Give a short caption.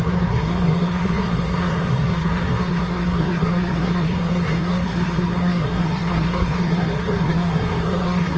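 Tractor engine running steadily.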